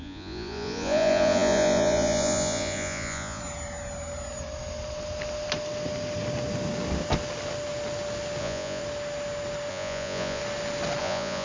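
Electric ducted fan of a model jet spooling up, its whine rising in pitch for about a second and a half, then running at a steady high whine with a thin whistle above it. Two short clicks come near the middle.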